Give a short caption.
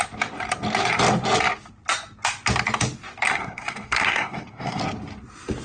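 Hard plastic toy parts being handled: a Paw Patrol Jungle Pups Rubble rhino vehicle and its figure clicking, snapping and rattling as the vehicle is transformed into rhino mode. The sound comes in irregular bursts with many sharp clicks.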